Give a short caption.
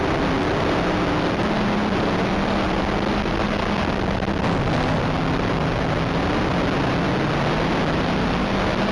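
In-car sound of an IMCA dirt modified's V8 engine running hard, its pitch rising and falling again and again as the throttle comes on and off, over heavy wind and road noise. Very loud throughout.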